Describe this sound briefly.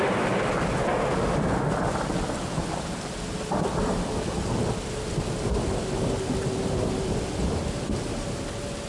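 Steady rain swelling up from faint.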